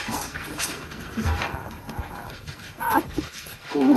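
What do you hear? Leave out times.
One-week-old Border Collie puppies squealing.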